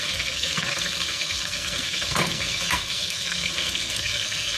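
Veal roast sizzling in oil in a stainless steel pot on a gas burner: a steady frying hiss. Two sharp clicks come about half a second apart near the middle.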